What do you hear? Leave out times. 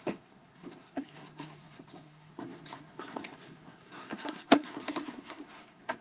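Scrubbing: fast rubbing strokes over a hard surface in runs with short pauses.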